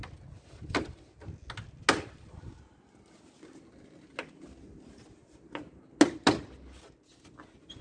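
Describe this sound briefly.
About a dozen sharp plastic knocks and clicks at uneven intervals.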